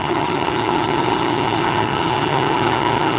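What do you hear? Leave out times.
Helicopters in flight.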